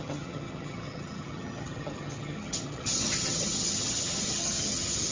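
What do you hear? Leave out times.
Cabin sound of a LiAZ-5292.67 city bus running on compressed natural gas, its engine rumbling steadily as it stands at a stop.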